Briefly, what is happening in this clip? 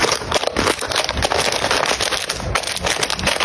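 Paper drink cartons and plastic-wrapped snacks being set one by one into a plastic trolley basket: a continuous run of taps, light knocks, scrapes and packaging crinkles.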